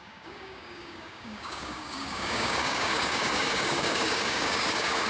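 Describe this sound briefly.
Hankyu electric train passing through the station at speed without stopping.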